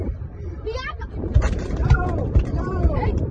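Children's voices in a car cabin over a steady low rumble, with several sharp knocks or thumps from about one and a half seconds in as a child moves around between the seats.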